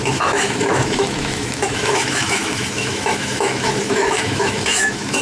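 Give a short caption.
Chopped onion and green chillies frying in oil in a metal karahi, with a metal spatula scraping and clinking against the pan.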